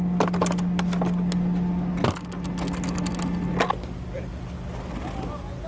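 Sharp metallic clicks and knocks from ammunition cans being handled, six of them in the first four seconds with the loudest a little past two seconds in, over a steady low hum that stops about four seconds in. Faint voices near the end.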